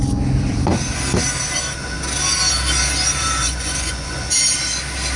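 Two sharp knocks about a second in, then a bench-mounted wire wheel running with a steady motor hum while a cast-iron juicer part is pressed against it, brushing off rust down to bare metal.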